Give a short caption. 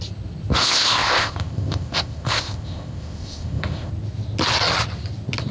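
Hands raking and rubbing through a basin of dry, crumbled grey grit and powder, giving irregular gritty crunching and scraping strokes.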